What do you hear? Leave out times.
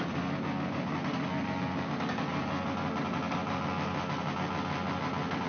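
Several motorcycle engines running together, loud and continuous, with the pitch wavering now and then as they are revved.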